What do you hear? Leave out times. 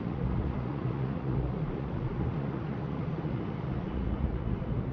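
Steady low hum of a large car ferry's engines and funnel machinery heard on the open deck.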